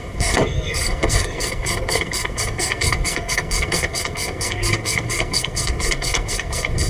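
Ratchet wrench clicking in a quick, even run of about five clicks a second as a bolt at the alternator is worked. A single sharp knock about half a second in is the loudest sound.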